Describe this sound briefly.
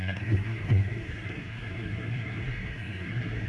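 Fendt 724 tractor's six-cylinder diesel engine heard from inside the cab, running steadily.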